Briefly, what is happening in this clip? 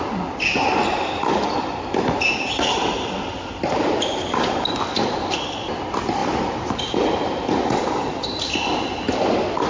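Tennis rallies on a hard court: sharp racket strikes on the ball and ball bounces, spaced irregularly, with short high squeaks in between.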